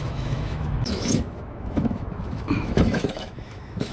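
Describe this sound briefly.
Small items being rummaged through and handled.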